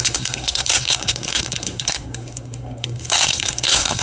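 Mylar wrapper of a Panini Mosaic trading-card pack crinkling and crackling as hands pull and tear it open, with a louder stretch of crackling about three seconds in. The wrapper is not opening cleanly.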